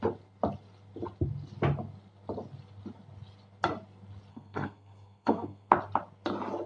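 Wooden spatula stirring and scraping paneer bhurji around a metal pan, making irregular knocks and scrapes about two a second.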